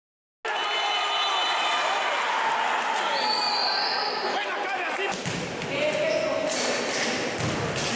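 After a moment of silence the sound cuts in abruptly: players and spectators shouting, echoing in a large indoor gym, with low thuds of the futsal ball being kicked and bouncing on the hard court floor.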